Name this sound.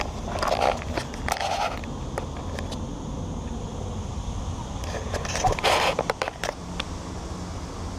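plastic bag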